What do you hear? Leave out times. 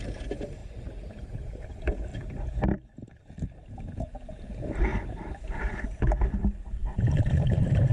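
Scuba diver's regulator breathing heard underwater: long rumbling gushes of exhaled bubbles come in several stretches, with short quiet gaps between them.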